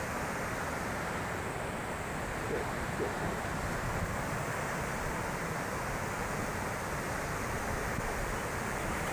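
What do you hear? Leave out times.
Steady, unbroken rush of a waterfall and the shallow rocky stream running below it.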